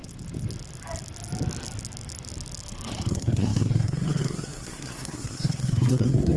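Motorcycle engines running on the move, with low rumble from wind and road on the microphone. A steady engine drone swells about three and a half seconds in, fades, and comes back louder near the end.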